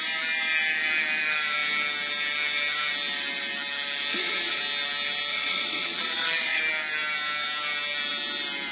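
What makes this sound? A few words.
sanding, rotary tool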